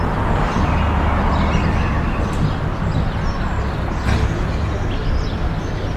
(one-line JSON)
{"title": "Ijentea Kalea, BAJO, Donostia, Gipuzkoa, Espagne - Outside the baker's", "date": "2022-05-27 14:20:00", "description": "Outside the baker's\nCaptation ZOOM H6", "latitude": "43.32", "longitude": "-1.99", "altitude": "16", "timezone": "Europe/Madrid"}